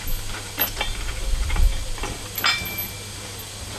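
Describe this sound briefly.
Intermittent small metallic clicks and clinks of tools and bolts being worked by hand on a steel engine-stand mounting bracket.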